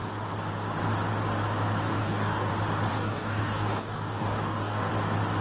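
Stick (arc) welding on a steel tube frame: the electrode arc crackling and sizzling steadily, over a steady low hum.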